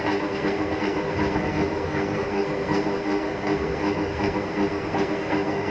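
Steady background hum and hiss of a room, with faint scattered ticks.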